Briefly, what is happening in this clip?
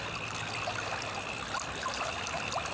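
River water lapping and trickling close to the microphone, with many small splashy ticks.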